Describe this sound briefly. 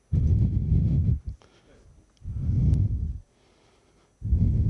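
A microphone being blown into to test it, because it was not working.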